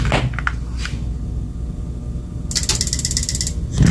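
Studio gear being powered up from a remote-controlled power socket. A few sharp clicks come near the start, the loudest about a third of a second in. Near the end comes about a second of fast mechanical ticking as the equipment switches on.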